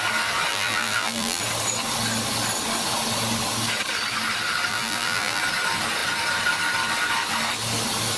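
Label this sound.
welding, belt grinder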